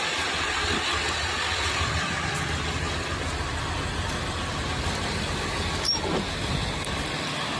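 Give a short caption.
The 1998 Ford E-350 box truck's gasoline engine running.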